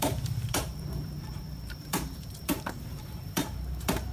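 A machete chopping into a cacao pod on a wooden cutting board to split it open: six sharp chops at uneven intervals.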